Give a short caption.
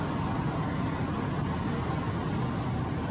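Steady low rumble of road traffic and motorbike engines in the background, holding fairly even throughout.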